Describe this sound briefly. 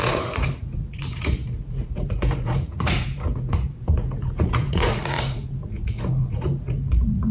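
Loose plastic building bricks rattling and clicking as a hand rummages through a pile of them.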